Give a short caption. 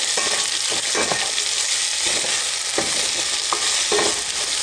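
Chopped onion sizzling steadily in hot oil in a pan, freshly added to a tempering of mustard seeds and chana dal. Short scraping and clinking strokes of a spoon stirring the pan come through the sizzle.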